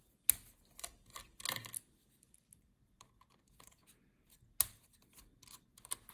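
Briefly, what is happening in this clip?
Small precision screwdriver working the heatsink screws of a laptop: irregular clusters of small sharp clicks, ticks and scrapes of metal on metal as the screws are turned out.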